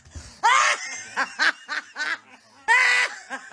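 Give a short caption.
A person laughing hard in quick repeated bursts, with two louder, high-pitched peaks of laughter.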